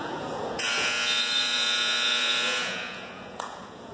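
Gym scoreboard buzzer sounding one steady tone for about two seconds, starting about a second in, as time is stopped in a wrestling bout. A single sharp knock follows near the end.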